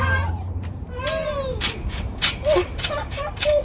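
A toddler's wordless high-pitched squeals: one longer rising-and-falling call about a second in, then several short ones. A low steady hum runs underneath for the first second or so, then stops.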